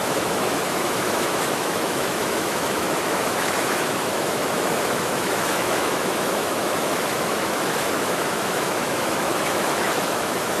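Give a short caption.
Mountain river water rushing with a steady, unbroken roar.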